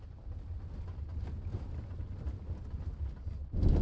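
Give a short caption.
Open safari jeep driving along a dirt forest track: engine and tyre rumble with wind buffeting the microphone.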